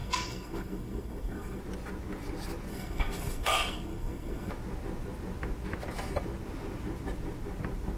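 A few scattered metallic clicks and clinks of a wrench and brass fittings being worked on a small air compressor's head, the loudest about three and a half seconds in.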